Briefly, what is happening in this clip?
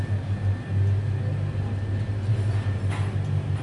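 Steady low hum of commercial kitchen equipment.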